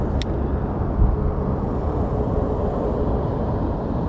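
Steady low outdoor rumble, with a single sharp click about half a second in.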